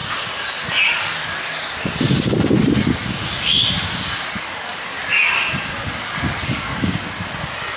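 Insects trilling steadily with a high, evenly pulsing buzz, with a few short bird chirps. A soft rustle of handling, about two to three seconds in, is the loudest sound.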